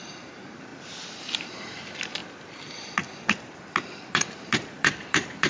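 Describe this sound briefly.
Stone tools working wood by hand.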